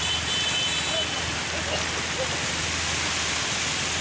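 Steady, loud hiss of heavy rain and rushing floodwater on a flooded street, with faint voices in the background.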